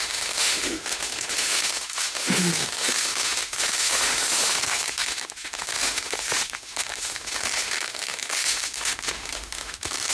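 Clear plastic bags of diamond-painting drills crinkling and rustling in irregular crackles as they are handled and sorted.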